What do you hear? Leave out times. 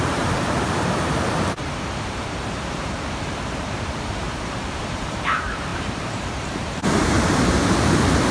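A cascading mountain waterfall rushing.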